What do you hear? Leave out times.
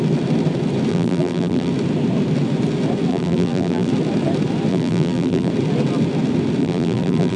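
Steady low rush of an Airbus A320-family jet airliner in flight, its engines and the airflow over the fuselage heard from inside the passenger cabin.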